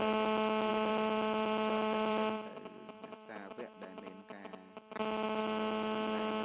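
A loud, steady buzzing tone that holds one pitch for about two and a half seconds, breaks off, and then comes back for another two and a half seconds near the end. Fainter voices are heard in the gap between.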